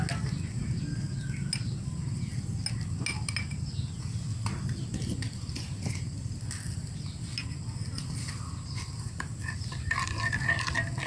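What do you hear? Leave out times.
Whole fish grilling on a wire grate over charcoal.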